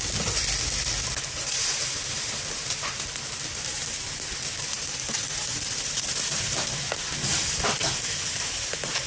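Chicken feet sizzling on a wire grill over a charcoal stove, with faint crackling throughout and a few sharp ticks, the loudest about six and nearly eight seconds in.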